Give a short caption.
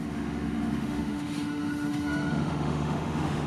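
Engines of heavy road-paving machinery running, a steady hum that shifts in pitch several times as the machines work.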